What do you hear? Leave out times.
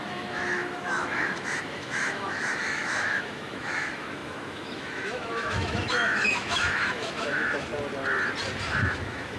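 Crow cawing over and over in short calls.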